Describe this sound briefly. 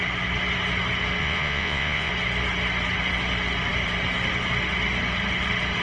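Steady machine hum made of several held tones.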